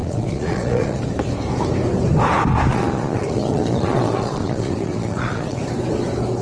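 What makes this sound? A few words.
exhale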